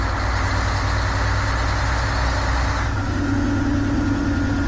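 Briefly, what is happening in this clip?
Nissan Diesel KG48U truck crane's 12.5-litre PF6TB turbocharged intercooled diesel engine running under way with the manual gearbox, a steady heavy drone.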